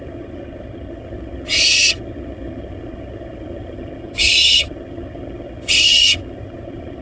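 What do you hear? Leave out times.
Barn owl nestling calling.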